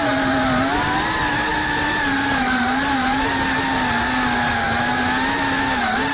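FPV quadcopter's brushless motors and propellers whining loudly, the pitch wavering up and down continuously as the throttle changes in flight.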